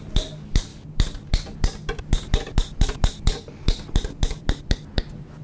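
Fret wire being snipped into short lengths with fret cutters: a quick, uneven series of about twenty sharp snips, three to four a second, stopping about five seconds in.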